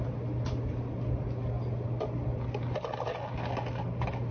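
Ice cubes clinking and clattering against a clear plastic cup, a string of sharp clicks that grows busier toward the end as liquid is poured over the ice from a plastic jug. A steady low hum runs underneath.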